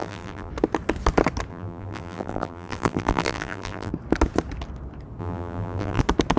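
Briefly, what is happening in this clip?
Typing on a computer keyboard: about six short bursts of rapid key clicks with quieter pauses between them.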